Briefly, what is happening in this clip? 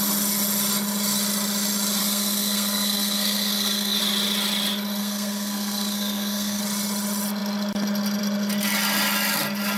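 Wood lathe running with a steady hum while a hand-held turning chisel cuts the spinning workpiece.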